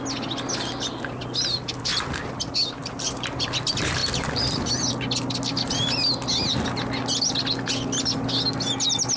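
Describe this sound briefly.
Small songbirds, finches and tits, chirping and calling in quick, overlapping high notes around a seed feeder. A steady low hum runs underneath.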